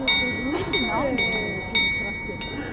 Recording of an Astronomical Clock in Prague on Sunday (with obvious crowds around).
Recorded with Soundman OKM + Zoom H2n
Praha, Česko, January 2017